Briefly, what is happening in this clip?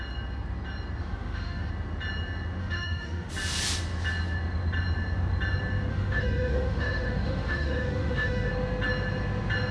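Metrolink EMD F125 diesel locomotive approaching and passing close, its engine drone growing steadily louder and rising slightly in pitch. A bell rings in quick even strokes throughout.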